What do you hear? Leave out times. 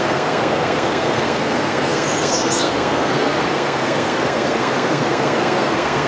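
Steady, unbroken outdoor rushing noise.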